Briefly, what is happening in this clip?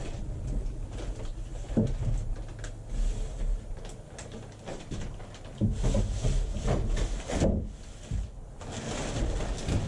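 Irregular knocks and scrapes of 2x4 lumber as a screwed-together rafter pattern is lifted and held against the roof framing for a test fit, with footsteps on a plywood floor and a steady low rumble underneath.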